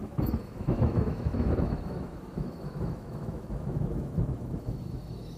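Thunder: a sudden crack about half a second in, then a long low rumble that slowly fades.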